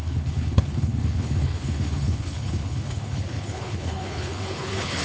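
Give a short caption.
Steady low rumble of a motor vehicle engine running.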